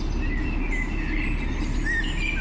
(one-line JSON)
{"title": "Brno, Lužánky - park ambience", "date": "2021-06-27 04:00:00", "description": "04:00 Brno, Lužánky\n(remote microphone: AOM5024/ IQAudio/ RasPi2)", "latitude": "49.20", "longitude": "16.61", "altitude": "213", "timezone": "Europe/Prague"}